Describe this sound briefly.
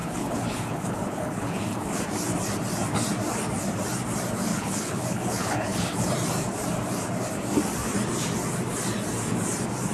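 Whiteboard eraser rubbing back and forth across a whiteboard in repeated wiping strokes, erasing marker, with an occasional light knock.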